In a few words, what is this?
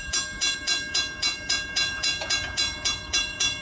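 crossing bell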